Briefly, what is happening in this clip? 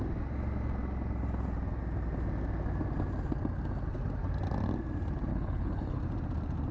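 Honda Rebel 1100 DCT's parallel-twin engine running at cruising speed under road and wind noise, with a few short clicks along the way.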